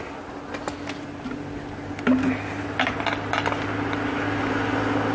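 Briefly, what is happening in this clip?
A few sharp clicks and taps from a plastic fuel bottle and a nitro RC car's fuel-tank cap during refuelling with glow fuel, over a steady hum that slowly grows louder.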